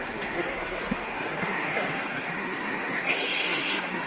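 Steady rush of a small trout stream's flowing water, with a short high buzzing sound about three seconds in.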